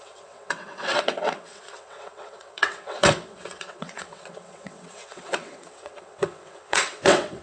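Battery and aluminium bottom access panel of a Late 2008 MacBook being fitted back in by hand: soft sliding and rubbing, then a few sharp clicks, the loudest a close pair near the end as the panel is pressed shut.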